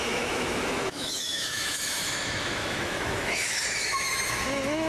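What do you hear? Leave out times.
Go-karts driving through the turns of an indoor concrete track: a steady motor whine that rises in pitch as a kart speeds up.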